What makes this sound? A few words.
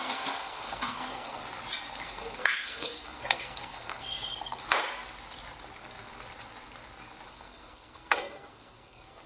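frying food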